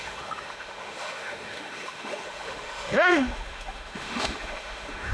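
Shallow stream water rushing steadily as an elephant is bathed in it, with one short shouted human call, rising then falling in pitch, about three seconds in.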